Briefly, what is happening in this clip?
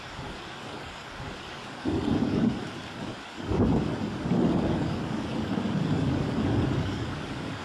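A real thunderstorm.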